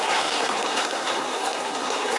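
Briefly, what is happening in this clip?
A plastic bag of finely shredded cheddar cheese crinkling in irregular bursts as a hand reaches in and sprinkles the cheese, over a faint steady hum.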